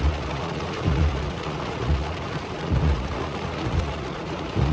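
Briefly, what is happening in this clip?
Rain pattering on a car's roof and windshield, heard from inside the car.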